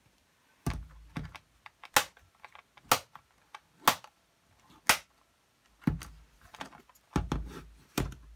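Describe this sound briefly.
Irregular sharp plastic clicks as the HP Mini 110 netbook's bottom cover is pressed around its edges and its clips snap into place, with a few dull thumps as the netbook is handled.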